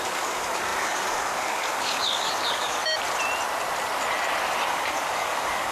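Steady distant jet engine noise from a Boeing 737 MAX 8's CFM LEAP-1B engines as the airliner rolls out on the runway just after touchdown. A few quick bird chirps come about one and a half seconds in, and a short beep follows a second later.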